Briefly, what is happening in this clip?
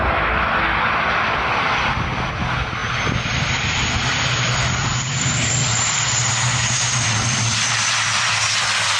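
Antonov An-132D's twin Pratt & Whitney PW150A turboprop engines running close by as the aircraft lands, a steady low drone under a rushing roar.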